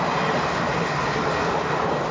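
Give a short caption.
ICF passenger coach running at about 128 km/h, heard from its open doorway: steady rushing wind and rail noise, with the wheels clattering over the track.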